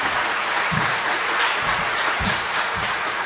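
Audience applauding steadily in a large hall, a dense patter of many hands clapping.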